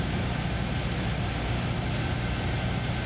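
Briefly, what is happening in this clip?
LORAM rail grinder train passing slowly.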